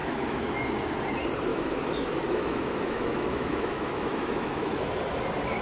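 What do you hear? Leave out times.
Steady rushing of a waterfall and stream, with a few faint short high chirps scattered through it.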